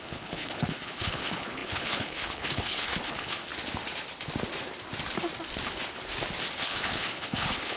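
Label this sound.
footsteps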